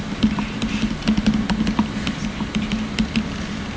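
Light, irregular taps of a stylus on a tablet screen as electron dots are drawn, over a steady low hum.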